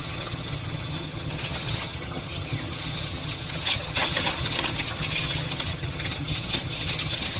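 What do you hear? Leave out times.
Gyoza-wrapper rolls filled with avocado and cheese frying in oil in a frying pan, a steady sizzle.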